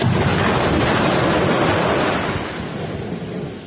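Shallow sea waves washing in over a sandy beach: a rush of water that is loudest in the first couple of seconds, then fades as the wash spreads out.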